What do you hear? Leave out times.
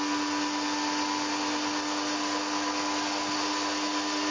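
Schwarzbau TS250A table saw switched on.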